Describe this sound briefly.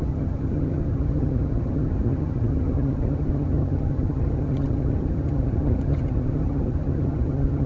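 A car's road noise heard from inside the cabin while driving at about 35 mph on a snow- and ice-covered road.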